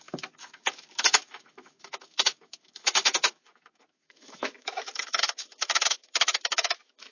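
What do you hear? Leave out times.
Cordless drill driving screws tight through a steel cabinet support rail into a concrete wall, in a series of short bursts of rapid clicking with pauses between as it moves from screw to screw.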